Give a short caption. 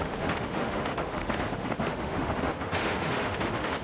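Heavy wind buffeting on the microphone held out of a moving passenger train's coach, over the steady rushing noise of the train running.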